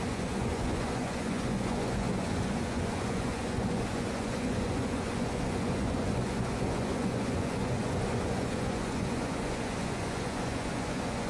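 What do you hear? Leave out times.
MD-83 on its takeoff roll and climb-out, heard inside the cabin: the rear-mounted Pratt & Whitney JT8D engines at takeoff thrust and the rushing air make a loud, steady noise.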